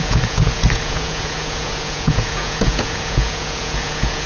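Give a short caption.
Computer keyboard typing.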